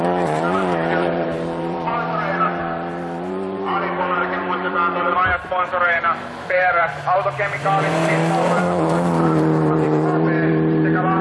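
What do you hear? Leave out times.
Rally car engine running hard at high revs on a gravel stage, held at a steady pitch.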